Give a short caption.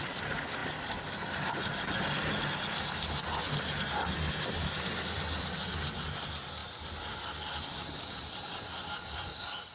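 Roundhouse live steam model locomotive running on tinplate O gauge track.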